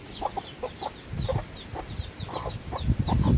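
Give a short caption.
A mother hen clucking among her newly hatched chicks, which peep in quick short chirps.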